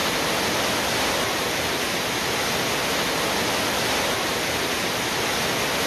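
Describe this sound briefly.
Middle Fork of the Popo Agie River rushing over boulders into the cave mouth at The Sinks.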